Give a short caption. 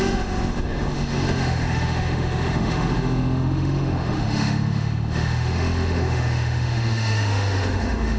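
Lifted Toyota 4Runner's engine revving up and down unevenly as it crawls over boulders.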